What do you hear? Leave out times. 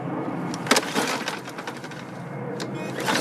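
Briggs & Stratton 140cc engine on a push mower being pull-started several times, the recoil rope rasping out and the engine cranking over without firing. The owner suspects low compression or timing that is off.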